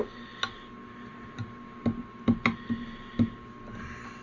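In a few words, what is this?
metal tools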